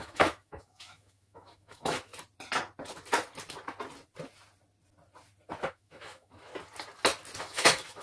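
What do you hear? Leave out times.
Cardboard toy packaging being handled and pulled apart by hand, with tape being picked and peeled: irregular rustling, scraping and crisp clicks, broken by a few short pauses.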